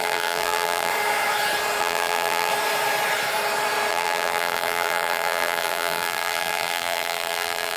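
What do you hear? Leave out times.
Handheld heat gun running steadily, a blowing hiss with a motor whine, aimed over wet epoxy resin to push the white pigment into frothy wave lacing.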